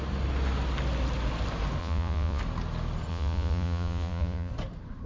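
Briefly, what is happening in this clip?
Peugeot sedan's engine running as the car drives up close and pulls in.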